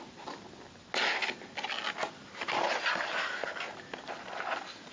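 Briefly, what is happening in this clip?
Cardboard packaging of a Samsung Galaxy S4 box being handled as the inner cardboard insert and quick start guide are lifted out: scraping and rustling with sharp clicks.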